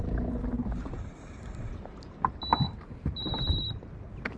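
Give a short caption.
Background sounds aboard a bass boat.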